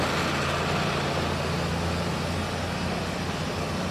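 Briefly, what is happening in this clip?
A 2003 New Holland tractor's diesel engine running as the tractor drives off and comes back, its pitch stepping up and down several times as it changes speed.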